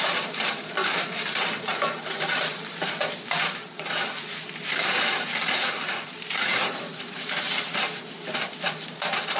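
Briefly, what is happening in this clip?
Canned tuna sizzling in a cast iron skillet while a utensil stirs and scrapes it against the pan in quick, clattering strokes.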